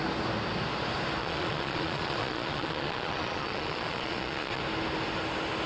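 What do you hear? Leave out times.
Boeing 787 Dreamliner's Rolls-Royce Trent 1000 turbofan engines running at taxi power: a steady jet roar with a low drone held on one pitch.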